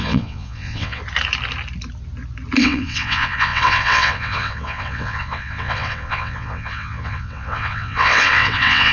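Handling and drinking noises: a sharp click about two and a half seconds in, then soft sounds of drinking from a tumbler, over a faint steady hum.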